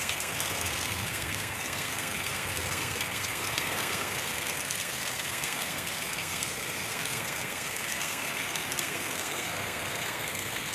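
Torrential wind-driven rain pouring down in a steady, even hiss.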